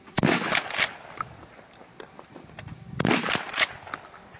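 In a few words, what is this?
shotgun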